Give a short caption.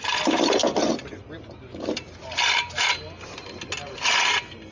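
A hand ratchet on a tie-down strap being worked to tension the strap, its pawl clicking.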